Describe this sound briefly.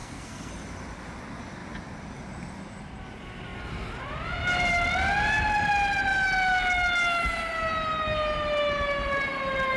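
Fire truck sirens with truck engine rumble underneath.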